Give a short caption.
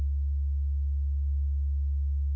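A loud, steady, deep hum, a single low tone.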